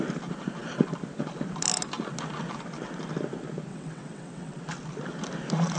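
Spinning reel being cranked to bring in a hooked small bass, its gears whirring and clicking, with a short sharper burst about two seconds in.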